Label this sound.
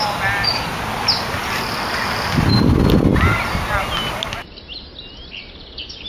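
bird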